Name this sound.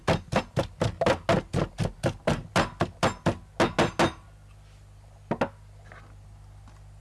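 mortar and pestle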